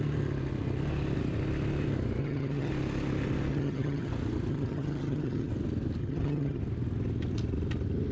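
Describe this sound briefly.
Small dirt-bike engines running while riding a gravel track, their pitch rising and falling with the throttle.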